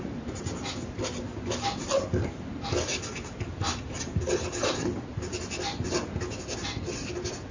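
Pencil writing on paper: faint, quick scratching strokes as a line of handwriting is written.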